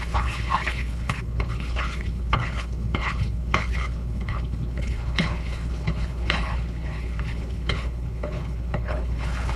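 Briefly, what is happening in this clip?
Noodles and vegetables sizzling in a nonstick frying pan as they are stirred.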